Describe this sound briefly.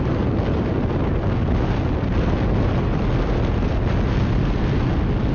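Steady wind rush and road noise from a moving vehicle, with wind buffeting the microphone.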